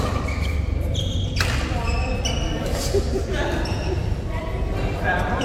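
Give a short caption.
Badminton rally.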